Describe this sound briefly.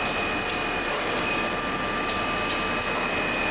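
Twin-screw plastic sheet extrusion line running.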